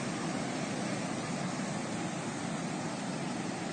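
Steady roar of ocean surf breaking on a beach, an even noise with no single wave standing out.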